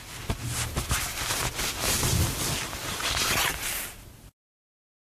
Rummaging in a pocket
Rummaging through a pocket and pulling out a folded piece of paper.
Recorded with AT2035.